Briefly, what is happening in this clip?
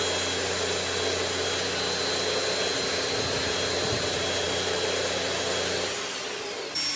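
Machine tool running steadily while a fluted milling cutter cuts spiral flutes into a steel workpiece: a constant motor hum and whine with cutting noise, its character changing abruptly a few times.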